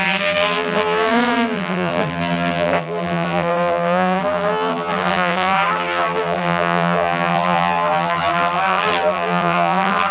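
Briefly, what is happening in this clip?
Autocross race car engines revving hard on a dirt track.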